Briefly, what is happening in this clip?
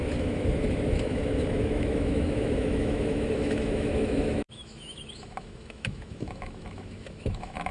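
Steady wind and water noise with a low hum aboard a bass boat.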